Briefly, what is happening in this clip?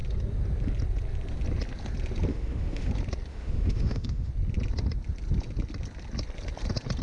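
Mountain bike descending a rough dirt and rocky downhill trail: wind buffeting the helmet-camera microphone, with tyres on dirt and the bike rattling and clattering over bumps and rocks.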